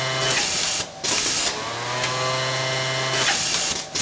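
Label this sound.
sewing machine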